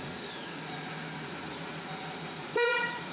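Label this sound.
car horn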